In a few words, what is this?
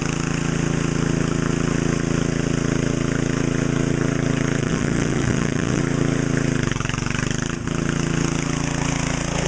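tractor engine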